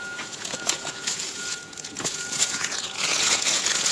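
Plastic bags and wrapped food crinkling and rustling as hands rummage through a bin, with scattered clicks. It gets loudest near the end as a bag is grabbed. A faint high beep repeats steadily in the background.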